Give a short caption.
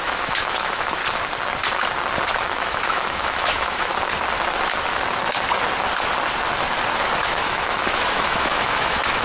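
Rain falling, a steady dense patter of many sharp drop hits.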